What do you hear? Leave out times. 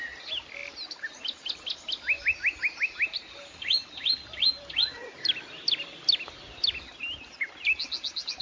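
Forest birds singing in a lively chorus: several birds overlapping, many of them in fast trills of short repeated notes, with high chirps and whistled glides between.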